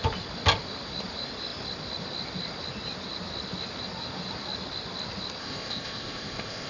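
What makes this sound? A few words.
cricket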